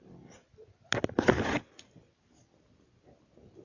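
Close handling noise from the camera: a few clicks about a second in, then a short rush of rustling that stops under a second later, as it brushes against bedding and plush toys.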